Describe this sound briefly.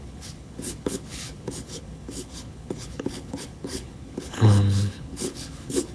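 Graphite pencil scratching on paper in many short, quick strokes as a sketch is drawn.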